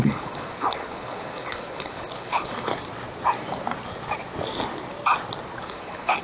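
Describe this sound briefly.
Irregular small knocks, clicks and short squeaks from handling a gill net and a freshly caught fish.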